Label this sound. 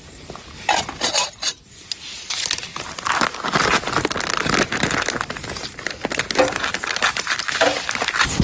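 camp stove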